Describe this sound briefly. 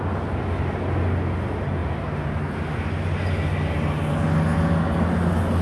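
Boeing 747-400F freighter's four jet engines on final approach: a low drone that grows steadily louder as the jet comes nearer.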